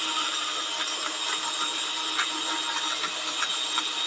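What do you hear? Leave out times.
Several plastic clicks and knocks.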